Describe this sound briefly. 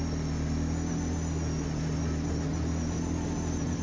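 ATV engine running at a steady cruising pace on a dirt track.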